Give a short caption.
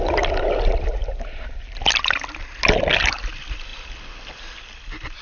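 Sea water sloshing and gurgling around a camera held at the surface.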